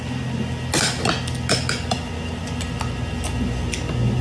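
Metal spoon clinking and scraping against a ceramic bowl and plate while eating, a handful of sharp separate clicks, the loudest about a second in.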